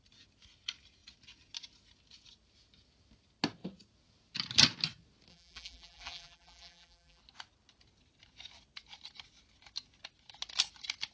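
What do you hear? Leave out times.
Hard plastic parts of a DX Tousai Zyuoh combining-robot toy clicking, snapping and rattling as they are handled, pulled apart and fitted together. The clicks come at irregular intervals.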